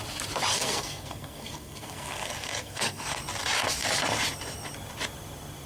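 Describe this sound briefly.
Small craft scissors snipping through a sheet of printed paper: runs of quick, short snips in bursts, with brief pauses and the rustle of paper as the sheet is turned.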